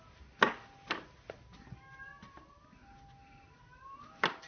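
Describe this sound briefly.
Two small kittens playing on a wooden floor: a few sharp knocks and scuffs.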